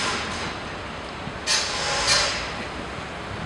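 Street traffic rumble with three short hissing bursts, one at the start and two about one and a half seconds in, close together.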